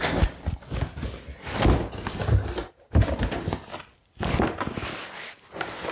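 Large cardboard shipping box being handled and set down: a run of thumps, knocks and scraping rubs of cardboard, the loudest thump about one and a half seconds in.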